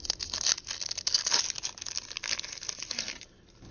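Crinkling and crackling of foil Yu-Gi-Oh booster pack wrappers being handled, a dense run of small crackles that stops about three and a half seconds in.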